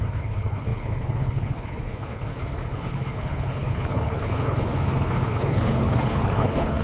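Motor scooter running on the move, a steady engine hum with road noise. It grows gradually louder from about two seconds in.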